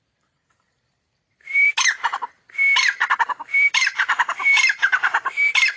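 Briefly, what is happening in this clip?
White francolin (teetar) calling.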